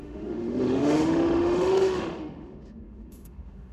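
A supercar's engine accelerating hard, its pitch rising for about two seconds before it fades away, heard from inside a parked car.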